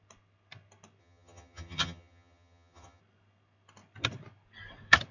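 Scattered computer keyboard key presses, uneven and mostly light, with a few louder clicks about one and a half seconds in and near the end, as a web address is entered into a browser.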